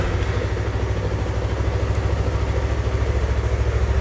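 A 2021 Yamaha R3's 321 cc parallel-twin engine is started with the electric starter and catches almost at once, then runs at a steady idle that grows slightly louder. It runs smoothly on its stock exhaust.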